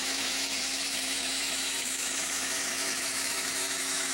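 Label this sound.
tractor engine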